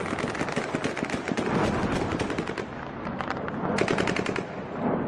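Sustained automatic gunfire: rapid strings of heavy machine-gun shots, thinning briefly about halfway, then a denser, louder burst about three and a half seconds in.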